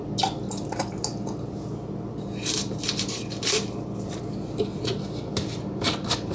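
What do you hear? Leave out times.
Light plastic clicks and taps as a pipette, sprayer bottle and caps are handled on a countertop while a liquid plant product is measured in.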